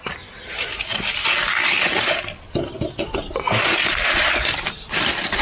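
Crumpled aluminium foil crinkling and crackling as a gloved hand pulls it out of the ash in an old charcoal kettle grill's bowl, in three bouts.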